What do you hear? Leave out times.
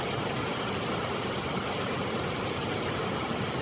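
Water pouring over a dam spillway and rushing through rapids: a loud, steady rushing noise that holds even throughout.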